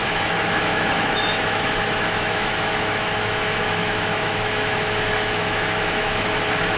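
JR Central 313 series electric train running at a steady speed, heard inside the passenger cabin of a motor car: a constant rumble of wheels on rail with a few steady whining tones over it.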